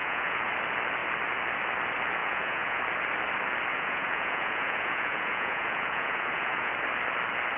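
Steady hiss of band noise from a ham radio receiver tuned to single sideband on 7.188 MHz in the 40-metre band: an open, empty frequency with no station answering.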